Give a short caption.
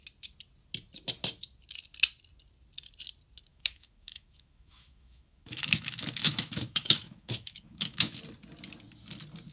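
Hard plastic parts of a DX Diesel-Oh transforming robot toy being handled, snapped together and pulled apart: sharp clicks and rattling.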